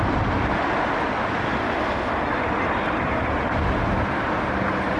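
Alco-built 44 class diesel-electric locomotive approaching at speed with its train, a steady engine drone with rail running noise.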